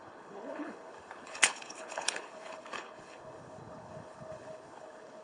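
Gear being handled inside a backpack: rustling with a few knocks and clicks, the sharpest about one and a half seconds in, as a first aid kit is dug out.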